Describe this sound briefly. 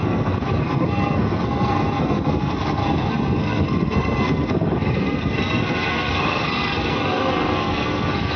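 River ro-ro ferry under way at about 14 knots: a steady drone of its engines mixed with rushing wind and water on the open deck, with a few faint steady tones running through it.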